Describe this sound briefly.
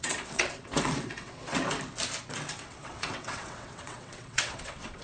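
Handling noises from a Honda walk-behind lawn mower being tipped back on its handle to drain the oil: irregular clunks, scrapes and rattles of the deck, wheels and handle.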